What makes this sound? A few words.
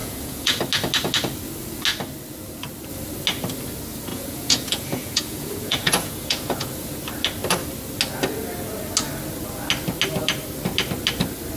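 printer button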